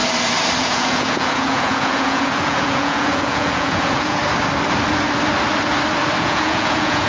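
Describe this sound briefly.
EP08 electric locomotive hauling passenger coaches slowly into the station, a steady loud rumble with a drawn-out hum that creeps slightly up in pitch.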